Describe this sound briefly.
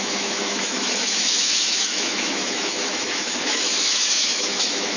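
Pasta pouch form-fill-seal packing machine running.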